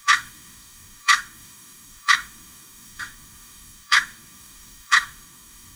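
A clock ticking about once a second, seven short ticks in near silence, one of them fainter about halfway through.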